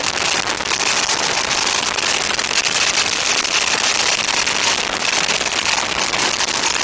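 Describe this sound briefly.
Motorcycle cruising at steady speed, recorded on an onboard camera: wind rushing over the microphone with the engine's steady drone underneath. The recording level is set too high, so the sound is harsh and overdriven.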